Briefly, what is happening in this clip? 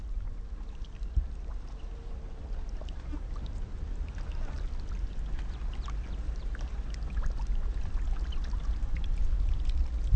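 Water sloshing and trickling.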